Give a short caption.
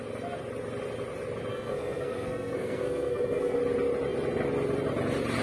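Fire truck engine running steadily, a continuous even hum, while a hose fed from the truck is in use.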